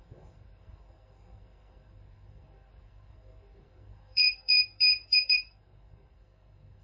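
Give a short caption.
Hikvision IDS-7216 AcuSense DVR's built-in buzzer sounding its audible warning.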